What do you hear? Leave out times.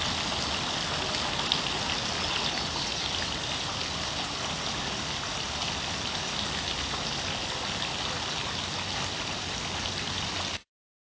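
Steady, even rushing noise, like running water.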